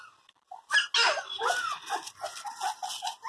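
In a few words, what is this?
puppy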